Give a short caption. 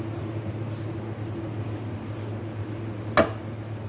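Steady low mechanical hum, with chopped green capsicum being stirred in a non-stick wok with a spatula.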